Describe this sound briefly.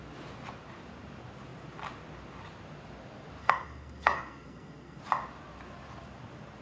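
A kitchen knife knocking on a wooden cutting board as a kiwi is cut, about seven sharp knocks at irregular spacing.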